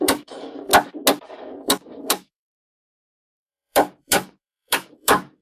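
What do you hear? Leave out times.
Magnetic balls clicking and snapping together as small blocks of them are pressed onto a structure.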